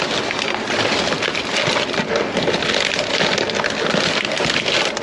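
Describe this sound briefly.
Plastic food packaging and cardboard crinkling, crackling and clicking as hands rummage through packaged groceries inside a plastic wheelie bin, a continuous run of small crackles and knocks.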